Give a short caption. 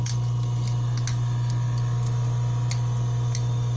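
A knife scraping hardened solder flux off the soldered joints of a metal rapid palatal expander, heard as a few short, sharp scrapes and clicks at irregular intervals over a steady low hum.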